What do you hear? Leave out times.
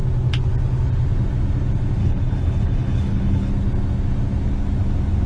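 Western Star dump truck's diesel engine heard from inside the cab, running steadily as the fully laden truck drives, its low note shifting a few times.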